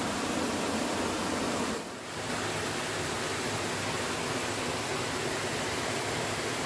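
Fast river water pouring over a small weir and rushing past, a steady dense rush; the current is strong after heavy rain. The level dips briefly about one and a half seconds in.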